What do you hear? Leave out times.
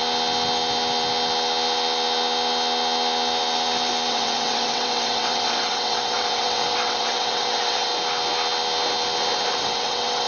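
Electric pressure washer running: a steady motor whine with several tones over the hiss of the water jet hitting the car's bodywork.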